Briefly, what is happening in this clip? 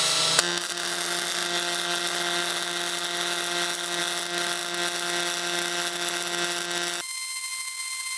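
Electric motor of a DIY rotary welding positioner running steadily, its pitch shifting briefly soon after it starts.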